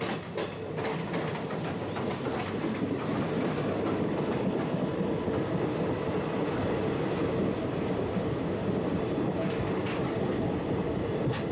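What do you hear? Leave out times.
Passenger train wheels running on the rails, heard from on board the moving train: a steady rumble with repeated clickety-clack over rail joints, and patches of denser clatter several times.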